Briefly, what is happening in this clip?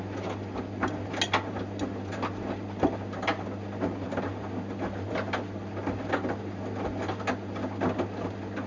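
Samsung Eco Bubble front-loading washing machine in its wash cycle: a steady low motor hum with irregular soft knocks as wet clothes and water tumble in the drum.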